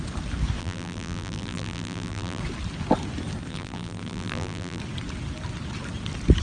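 Low rumble of wind with water lapping against an inflatable boat, a faint click about two and a half seconds in, and a louder thump near the end.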